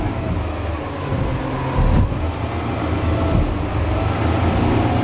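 Fast boat's engines running steadily at speed, heard inside the cabin, with the hull thudding on a wave about two seconds in.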